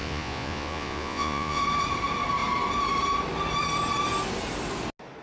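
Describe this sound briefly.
A Class 153 diesel railcar pulling into a station platform.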